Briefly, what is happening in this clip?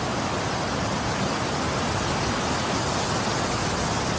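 Wind blowing: a continuous rushing noise that swells and eases in gusts.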